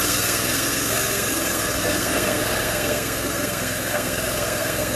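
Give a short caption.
Small gasoline engine driving a homemade bandsaw mill through a cut in a log, running steadily.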